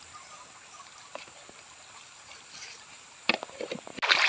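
Low ambience with faint small ticks, a few sharp knocks about three and a half seconds in, then the rush of water flowing over the rocks of a shallow stream, starting abruptly near the end and louder than anything before it.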